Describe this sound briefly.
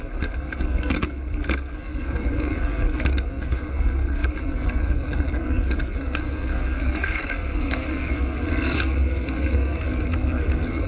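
Steady wind rumble on a small camera microphone moving along a road, with road noise underneath.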